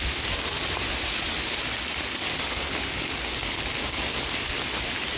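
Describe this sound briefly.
Steady heavy rain falling, an even hiss with scattered drops ticking close by.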